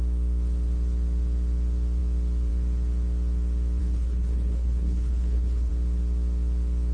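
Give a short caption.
Steady electrical mains hum on the recording, a low drone with a ladder of evenly spaced overtones and a little hiss, unchanging throughout.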